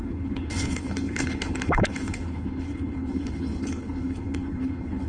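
A Shiba Inu chewing a piece of cake, with faint small wet clicks and smacks. About two seconds in, a brief, loud whistle-like sweep rises quickly in pitch.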